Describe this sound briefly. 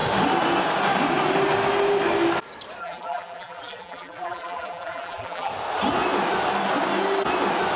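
Basketball arena sound: the ball bouncing on the court and crowd noise with shouts.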